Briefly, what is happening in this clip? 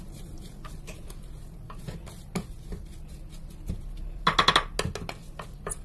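Wooden spoon stirring sugar and chopped watermelon in a glass jar, knocking and clinking against the glass many times.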